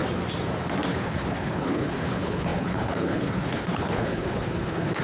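Hands slapping and patting balls of roti dough flat on a floured steel table: a run of sharp, irregular slaps, some of them about a second apart, over a steady background din.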